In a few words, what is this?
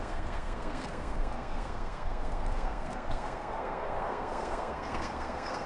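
outdoor noise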